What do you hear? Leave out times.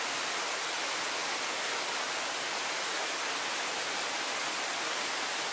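Two thin waterfall streams falling over a rock bluff into a plunge pool, splashing steadily: an even, unbroken hiss that stays at one level throughout.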